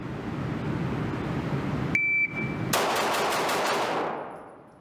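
A shot timer beeps once. Half a second later a Hayes Custom 2011 pistol fires a fast string of about six shots, about five a second. The shots echo in an indoor range.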